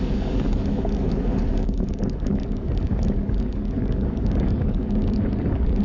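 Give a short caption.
Steady wind rumble on a bicycle-mounted camera's microphone, mixed with the hum of tyres on tarmac and scattered small clicks, as a road bike rides in a racing pack.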